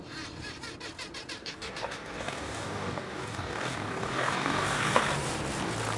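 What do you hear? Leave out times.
Two sharp knocks like vehicle doors slamming shut.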